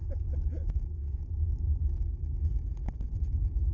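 Steady low wind rumble on a handlebar-mounted camera's microphone as a bicycle rides over cracked asphalt, with a few short pitched sounds in the first second and sharp clicks about a second and about three seconds in.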